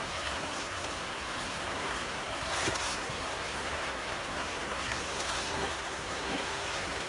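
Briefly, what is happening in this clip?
Fast river current rushing steadily, with a few faint knocks and rustles now and then.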